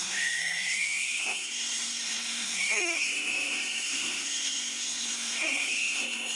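Tornado toy blow-car's turbo spinning as a child blows into it: a steady whirring hum with a high whistle that rises in pitch, three times, once with each breath.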